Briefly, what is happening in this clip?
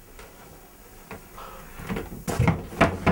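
Wooden wardrobe door being pushed open.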